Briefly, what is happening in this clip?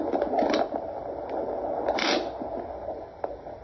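Fetal heartbeat played through an ultrasound machine's Doppler speaker.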